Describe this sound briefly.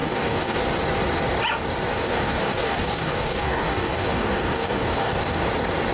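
Steady background hum and hiss.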